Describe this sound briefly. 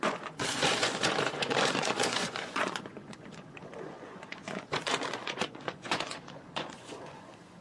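Crinkling and rustling of a disposable aluminium foil pan under a gloved hand as shredded cheese is scattered over the sausages, with irregular light ticks and taps.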